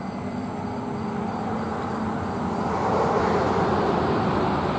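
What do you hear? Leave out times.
A steady, high-pitched chorus of crickets trilling.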